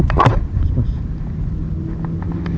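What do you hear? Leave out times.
Wind buffeting a chest-mounted action camera's microphone.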